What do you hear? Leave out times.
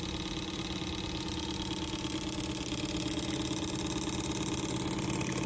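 Small homemade laminar-flow Stirling engine running steadily on the heat of an alcohol lamp: a fast, even mechanical running sound that keeps a constant pace.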